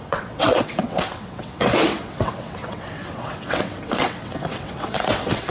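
Cardboard trading-card blaster box being handled: a scattered series of light taps and rustles as it is picked up and turned in the hands.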